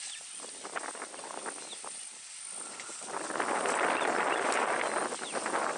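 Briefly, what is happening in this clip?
Elephants shifting and stepping in grass and scrub.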